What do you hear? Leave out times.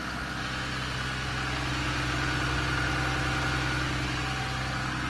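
The 6.7L Cummins turbo-diesel inline-six of a 2012 Ram 5500 idling steadily.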